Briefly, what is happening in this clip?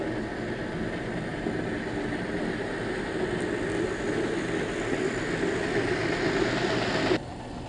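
HO-scale model diesel switchers running on the layout, a steady mechanical engine-like running sound.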